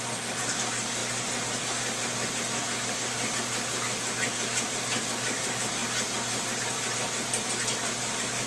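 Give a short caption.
Whirlpool Heavy Duty Super Capacity top-loading washing machine running with its lid closed: a steady rush of water under a low, even hum.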